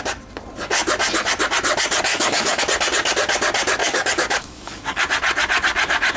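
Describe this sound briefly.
Hand tools working a shoe.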